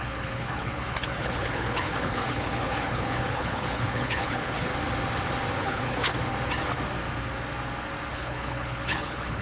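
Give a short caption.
Putzmeister trailer concrete pump running steadily under load, its engine droning.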